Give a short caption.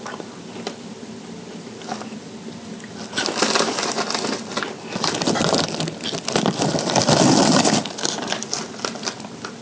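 Chewing and crunching of Flamin' Hot Cheetos, crisp corn snacks, heard as scattered sharp crunches close to the microphone.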